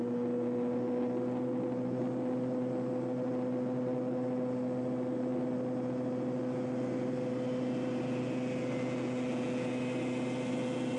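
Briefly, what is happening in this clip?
Piaggio Zip 50 scooter engine held at a steady high note at full throttle, with wind rush.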